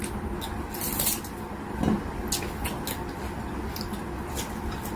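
Close-up eating sounds of someone chewing raw onion and then biting into a tomato slice: short wet crunches and mouth clicks, scattered and uneven, with a louder crunch about a second in.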